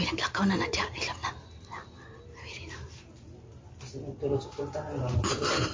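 Hushed whispering voices, then a quiet pause, then whispering again with one short, sharp noise near the end.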